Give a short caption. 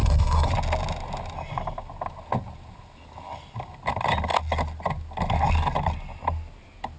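LS6b glider rolling out over grass after landing.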